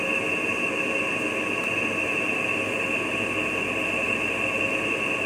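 Steady hiss with a constant high-pitched whine running through it, unchanging throughout.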